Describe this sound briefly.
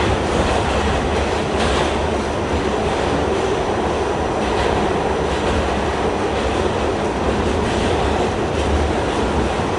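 New York City subway train running at speed on the D express, heard from inside the car: a steady roar of wheels and motors with occasional sharp knocks.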